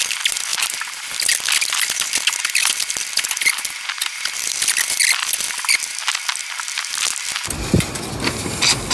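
Screwdriver undoing the Phillips head screws on a Razor E200 electric scooter's rear wheel hub: a run of small sharp metal clicks as the screws are worked loose, with a low rumble joining near the end.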